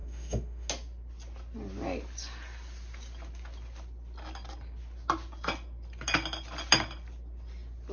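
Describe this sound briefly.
A spatula and kitchen containers, a stainless pot and a pouring pitcher, clinking and knocking as lotion is scooped and poured.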